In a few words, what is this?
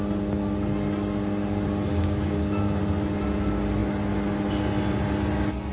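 machine hum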